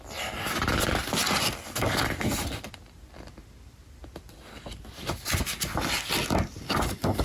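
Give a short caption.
Paper rustling and crinkling as a printed booklet is handled and its pages turned, in two bouts.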